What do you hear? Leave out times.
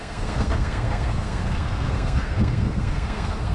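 Wind buffeting the microphone of a camera riding on a mountain bike, mixed with the rumble of tyres on a dirt trail.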